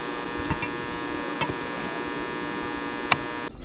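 A steady electrical buzzing hum with many overtones, broken by a few sharp clicks, the last and loudest near the end; the hum cuts off suddenly just before the end.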